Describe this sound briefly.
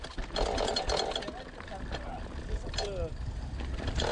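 Mountain bike riding down a rough dirt trail: a steady low rumble of wind on the microphone, with the bike's chain and frame rattling in quick clicks over the bumps.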